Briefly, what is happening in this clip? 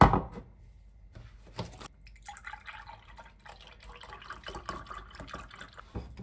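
Water running and dripping, as from a kitchen tap, in uneven bursts.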